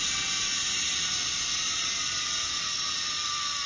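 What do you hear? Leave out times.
Zipline trolley pulleys running along the steel cable at speed: a steady high whine of several tones.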